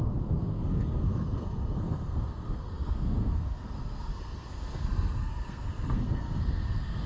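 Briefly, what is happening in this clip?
Wind buffeting the microphone during a longboard ride.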